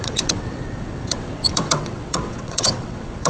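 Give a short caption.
Ratchet strap being tightened by hand.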